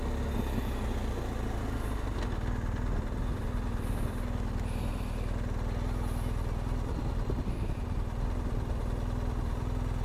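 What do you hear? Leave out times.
BMW R1250 GS Adventure's boxer-twin engine running while the motorcycle is ridden.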